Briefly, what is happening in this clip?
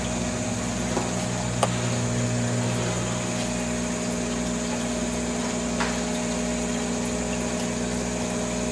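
Aquarium pump running with a steady low hum over a faint watery hiss.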